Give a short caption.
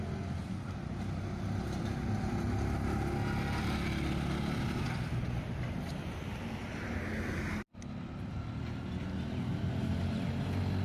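Motorcycle engine running on the road while towing a food cart, its note rising and easing as it rides.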